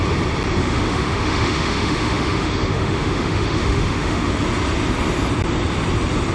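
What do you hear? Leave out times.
Steady rush of a whitewater cascade pouring over rock ledges in heavy flow.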